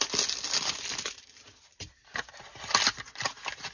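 Clear plastic shrink wrap crinkling and tearing as it is stripped off a cardboard trading card pack, in irregular crackly bursts with a brief lull about halfway, then more snaps as the pack is pulled open.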